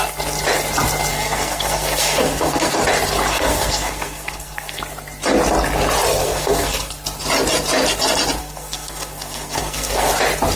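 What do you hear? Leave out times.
A spatula stirring and scraping chicken pieces in thick tomato masala in a karahi, in uneven bunches of scrapes and rubs. The masala is being fried down after two minutes covered.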